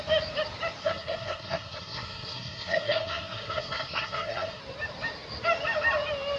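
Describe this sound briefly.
Infant macaque whimpering.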